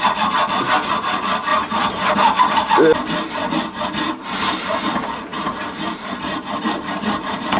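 Small hacksaw sawing through the sprue left on a cast brass rifle butt plate, with quick, regular back-and-forth strokes of the blade on the brass. The sawing stops about seven and a half seconds in as the sprue is cut off.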